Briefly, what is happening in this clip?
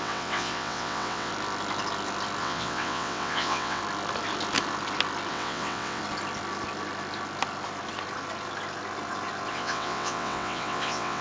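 Aquarium filter running: a steady motor hum with water trickling, and scattered small clicks.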